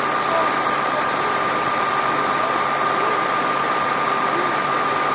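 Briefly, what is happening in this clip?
Steady mechanical hum of idling bus engines and air-conditioning units, with a constant high whine over a broad, even rush of noise.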